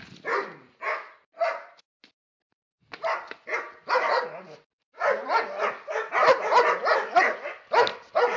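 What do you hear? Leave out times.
Dogs barking: a few separate barks with a short break.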